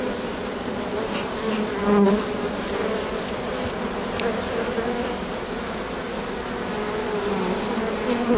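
Honeybees on an open hive frame buzzing in a steady hum. The buzz swells louder briefly about two seconds in and again near the end.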